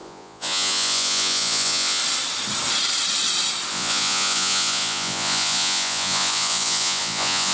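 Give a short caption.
Heritage steam locomotive venting steam.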